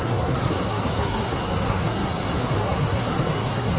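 Steady cabin noise of an Airbus A319 on approach: a constant low engine hum under the rush of air past the fuselage, heard from inside the cabin.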